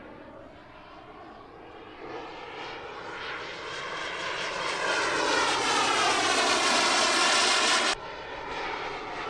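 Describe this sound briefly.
EvoJet 220 model jet turbine in a giant-scale RC Fiat G91 flying past.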